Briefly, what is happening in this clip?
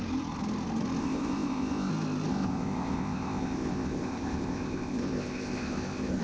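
A motor vehicle's engine running, its pitch wandering up and down.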